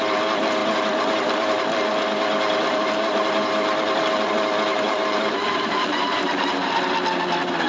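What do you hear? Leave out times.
Small 58 cc two-stroke brushcutter engine driving a motorized bicycle, running steadily at high revs with a buzzing note.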